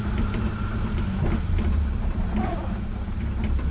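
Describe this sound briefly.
Car engine running at low speed, heard from inside the cabin while driving on an unpaved road.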